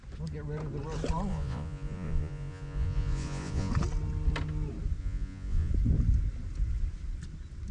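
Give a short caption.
Wind on the microphone and water around the hull of a bass boat.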